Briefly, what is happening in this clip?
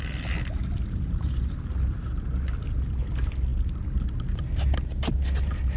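Steady low wind rumble on the microphone.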